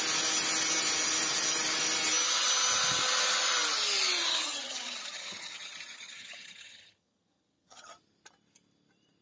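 Angle grinder with an abrasive disc grinding the surface of a galvanised square steel tube, a steady loud grinding whine. About three and a half seconds in it is switched off and the motor winds down, falling in pitch and fading over a few seconds, followed by a light knock or two.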